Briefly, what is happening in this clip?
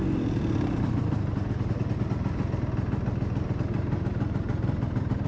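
Scooter engine running under way.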